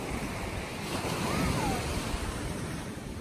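Small waves breaking and washing up on a sandy shore, with wind buffeting the microphone. A faint short chirp rises and falls about one and a half seconds in.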